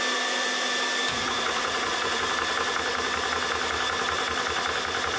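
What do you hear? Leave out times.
Vevor portable PCP high-pressure air compressor: its built-in cooling fan runs with a steady whine.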